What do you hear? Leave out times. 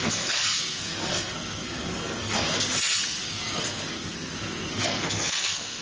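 Double-wire mesh fence welding machine running, with a steady hum.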